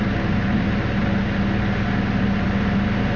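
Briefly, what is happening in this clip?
A steady mechanical drone: a constant low hum with a hiss over it, unchanging in level.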